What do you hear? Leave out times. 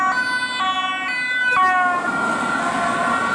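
Two-tone emergency siren on a Dutch fire service vehicle, alternating between a high and a low pitch as it comes up the street.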